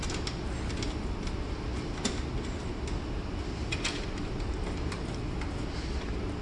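Scattered light clicks and taps, irregularly spaced, from hands handling a rack-mount NAS server's metal chassis, over a steady low hum.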